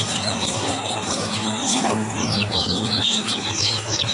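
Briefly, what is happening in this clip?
A flock of week-old chicks peeping nonstop.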